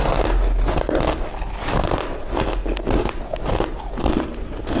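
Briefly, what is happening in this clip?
Crushed ice being bitten and chewed close to the microphone: continuous crisp crunching and crackling, mouthful after mouthful.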